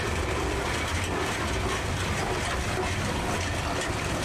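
Steam traction engine running: a dense, steady mechanical clatter over a low, pulsing beat.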